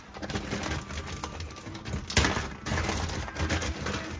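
A clear plastic parts bag crinkling and rustling as hands handle it, in irregular bursts, with the loudest rustle about two and a half seconds in.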